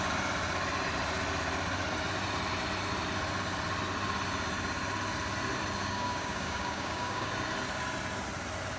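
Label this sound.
truck engine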